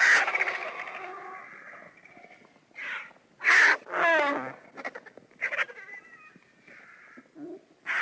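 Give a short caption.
Vultures calling with harsh, raspy squeals and hisses.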